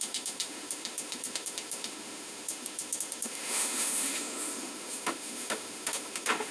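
Small sharp plastic clicks, several a second, as the Bliiq Hummingbird Bluetooth earphones and their inline remote are handled; a brief rustle about four seconds in, then a few more scattered clicks.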